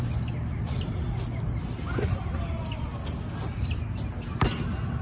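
A basketball hitting hard once, a sharp loud knock near the end, with another hit at the very end, over faint outdoor background with a few bird chirps.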